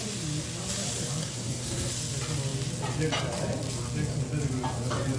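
Wagyu steak block sizzling on a hot steel teppanyaki griddle, a steady frying hiss, with a few light clicks of a metal tool against the griddle about halfway through.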